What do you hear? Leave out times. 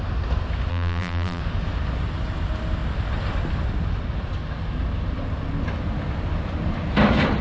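A steady low rumble from excavators clearing tornado debris, mixed with wind on the microphone.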